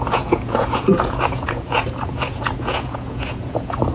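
A person chewing a mouthful of salad close to the microphone: a run of small, crisp crunches, the loudest about a second in.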